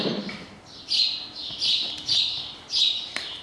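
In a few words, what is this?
bird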